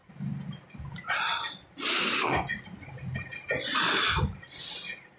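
A man's forceful breaths and snorts through the nose and pursed lips, five or so separate puffs with the loudest about one and a half seconds in. He is still recovering from the burn of an extremely hot chili chip.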